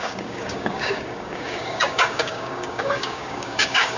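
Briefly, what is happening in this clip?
A 12-week-old French bulldog puppy whimpering a few times in short, bending cries, among several sharp clicks and knocks.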